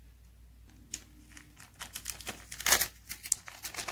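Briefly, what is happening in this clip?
Adhesive tape pulled off the roll and torn, with advertisement paper crinkling as it is folded and pressed around a small rock.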